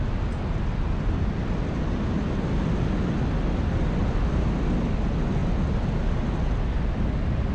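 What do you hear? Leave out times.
Steady rush of wind on a GoPro's microphone in paragliding flight.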